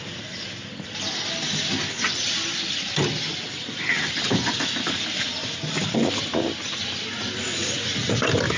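Pigeons moving about in a wooden nest box: scattered taps and knocks on the wood, with a busier, louder spell of knocking and scuffling near the end.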